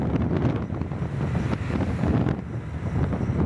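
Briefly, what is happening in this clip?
Wind buffeting the microphone over the steady rumble of a vehicle travelling at highway speed.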